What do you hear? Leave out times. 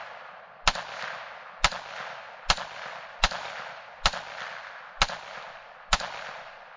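PSA AR-10 .308 semi-automatic rifle firing a string of shots through a long muzzle brake ported all the way around.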